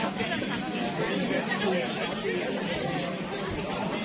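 Crowd chatter: many people talking at once, their voices overlapping with no single speaker standing out.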